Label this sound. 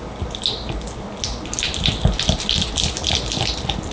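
whisk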